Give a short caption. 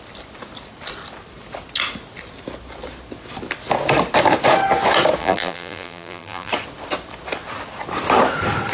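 Close-miked eating.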